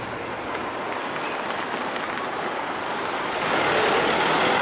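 Street traffic noise, then a car passing close by: its noise swells from about three and a half seconds in, is loudest near the end, and fades away.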